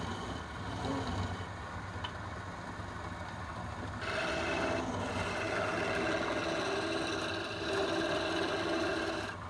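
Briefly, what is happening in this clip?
A wood lathe spinning a reddish hardwood blank while a hand chisel cuts into it. The scraping hiss of the cut swells and eases as the tool bears on the wood, over the lathe's steady hum.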